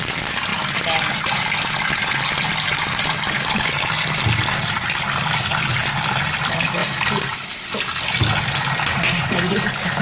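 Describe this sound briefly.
Water running steadily from a kitchen tap into a stainless steel sink, splashing over a hedgehog held under the stream.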